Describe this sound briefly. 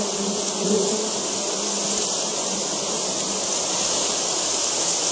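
Recorded hum of a honeybee colony: many bees buzzing together in a low, pitched drone over a steady high hiss.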